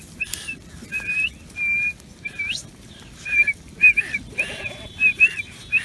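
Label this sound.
sheep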